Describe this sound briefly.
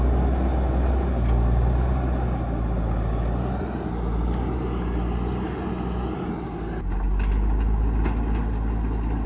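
JCB backhoe loader's diesel engine running under load as its front bucket pushes rocks and earth.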